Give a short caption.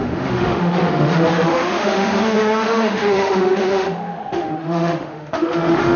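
Rally cars driven hard through bends one after another: their turbocharged four-cylinder R5 engines rev up and drop back over and over as they shift through the gears.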